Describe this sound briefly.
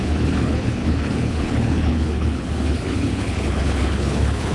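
Amphibious duck tour vehicle's engine running steadily as it cruises on the water: a low, even drone, with some wind noise on the microphone.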